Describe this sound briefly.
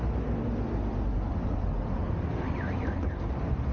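Steady street traffic noise with a heavy low rumble.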